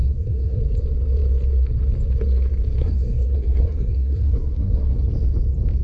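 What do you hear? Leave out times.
Bicycle rolling over a gravel and dirt road, heard through a camera mounted on the bike: a steady heavy rumble with many small clicks and rattles.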